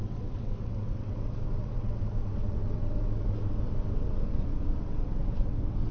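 A steady low hum, like a motor or appliance running, holding an even pitch throughout.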